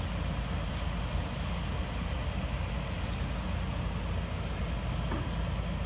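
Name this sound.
engine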